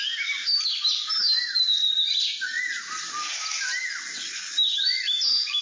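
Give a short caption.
Birds singing.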